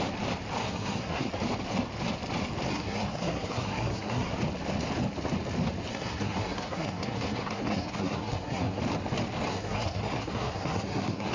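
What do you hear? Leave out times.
Stone jaw crusher running under load: a steady mechanical drone with constant cracking and grinding of rock being crushed between the jaw plates.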